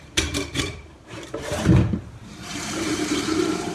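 A few knocks of a glass jar in a stainless steel sink, then a kitchen tap running water into the glass sprouting jar for about the last second and a half, filling it to soak sunflower seeds and buckwheat for sprouting.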